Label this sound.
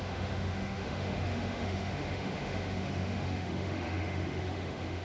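engine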